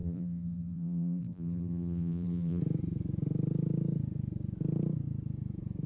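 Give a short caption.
Small Honda motorcycle engine running close by, its revs rising and falling again and again as it is ridden slowly around a tight cone course.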